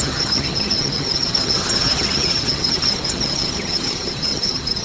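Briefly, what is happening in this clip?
Crickets chirping steadily at night in a continuous, even trill, with a few faint ticks and soft rustles.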